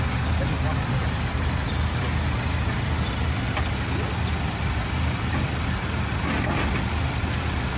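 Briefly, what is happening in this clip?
Steady low mechanical rumble in a covered loading bay.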